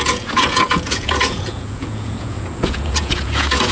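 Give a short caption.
Quick light tapping and clattering as a largemouth bass is handled on a hard plastic fish-measuring board.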